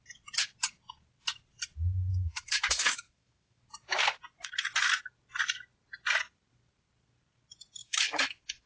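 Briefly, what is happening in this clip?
Scattered small clicks, taps and scrapes of a precision screwdriver and a 2.5-inch drive's metal mounting bracket and screws being handled, as the bracket comes off a laptop hard drive and goes onto an SSD.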